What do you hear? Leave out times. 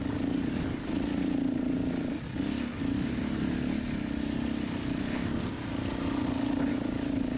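KTM dirt bike engine running steadily under throttle as it climbs a slippery, snowy track, heard close up from the bike.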